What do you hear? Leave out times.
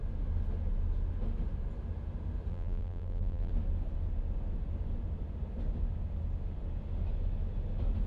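Cabin running sound of the Akechi 10 diesel railcar climbing a grade at about 40 km/h: the Nissan Diesel PE6HT03 engine drones steadily under load over wheel-on-rail rumble. A few faint clicks come from the wheels now and then.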